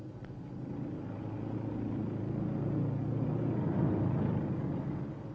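Armored vehicle rumbling as it rolls past, building up toward the middle and fading near the end.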